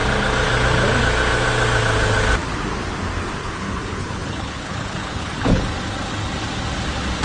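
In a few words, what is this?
vehicle engine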